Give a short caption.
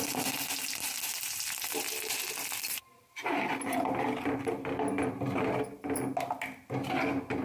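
Peanuts, roasted gram and cashews sizzling in hot oil in a kadai, with the crackle and scrape of a spatula stirring them.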